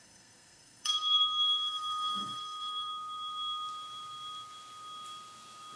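A meditation bell struck once about half a second in, ringing on with a slowly fading clear tone that marks the end of the sitting period.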